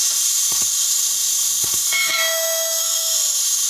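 Squid sizzling in hot oil with sautéed garlic and onion as it is poured into a frying pan: a steady loud hiss. There are a few soft knocks, and about two seconds in a metallic clank rings briefly.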